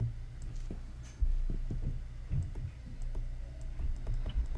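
Stylus clicking and tapping on a tablet screen as words are handwritten, over a steady low hum. A dull thump comes about one and a half seconds in.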